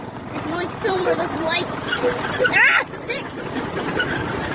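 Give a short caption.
Go-kart running over a bumpy dirt track, a steady rumble and rattle of the ride.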